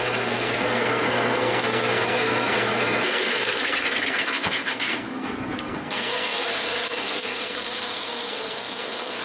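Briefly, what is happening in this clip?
Small vertical belt grinder running with a metal knife-handle spacer pressed flat against the belt.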